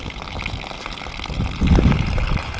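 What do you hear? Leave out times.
A thin trickle of water running out of a septic tank's outlet fitting, the sign that water flushed from the bathroom is passing through the tank.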